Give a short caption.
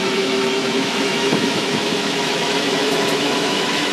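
Paris Metro Line 1 driverless rubber-tyred MP05 train running through the tunnel, heard from inside the car: a steady ride noise with a whine of several steady tones and scattered knocks and rattles.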